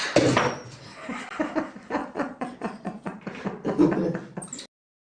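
Rapid rhythmic vocal bursts, about three a second, starting loudly and cutting off abruptly about four and a half seconds in.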